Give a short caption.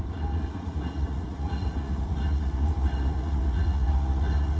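Three GE ES44C4 diesel locomotives getting a freight train under way after a hold, their deep engine rumble swelling steadily louder as they come closer.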